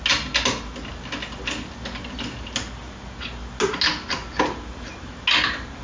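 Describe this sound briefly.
Irregular metallic clicks and clinks, in short clusters, from lug nuts being snugged onto the wheel studs of a C7 Corvette front wheel in a star pattern.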